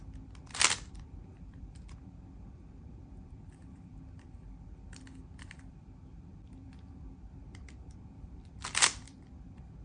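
3x3 speed cube being turned by hand, its layers giving soft scattered clicks, with two sharper clacks about a second in and near the end.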